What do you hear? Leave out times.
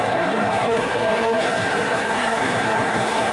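Outboard motors of several small racing hydroplanes running at full throttle, a steady mix of high engine whines at once.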